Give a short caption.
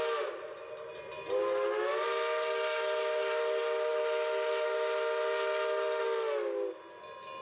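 Logging three-chime steam whistle on a 4-4-0 steam locomotive blowing long, long, short, long, the grade-crossing signal. Each blast slides up in pitch as it opens and sags as it closes, over the steady hiss and running noise of the approaching engine.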